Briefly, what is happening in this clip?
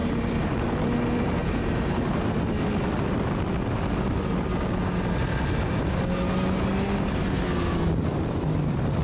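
BMW S1000RR's inline-four engine running under a rider's throttle.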